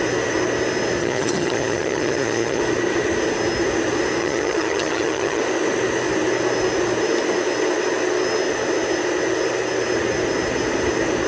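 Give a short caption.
Upright bagless vacuum cleaner running steadily while being pushed over carpet: an even motor rush with a constant high whine.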